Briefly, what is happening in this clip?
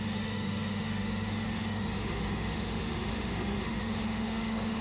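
John Deere 7950 self-propelled forage harvester running steadily at work, chopping corn and blowing silage through its spout into a truck driving alongside.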